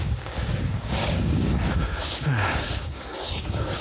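Footsteps swishing and rustling through long grass and scrub. About halfway through comes a short vocal sound that falls in pitch.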